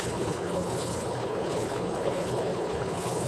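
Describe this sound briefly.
Origami paper being creased and rubbed flat by hands, a few faint short rustles over a steady background hum.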